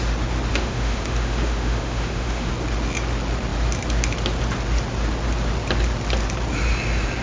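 Small plastic action-figure parts (an arm cannon and blast-effect pieces) being handled and fitted together: scattered light clicks and taps, with a short scrape near the end, over a steady low hum.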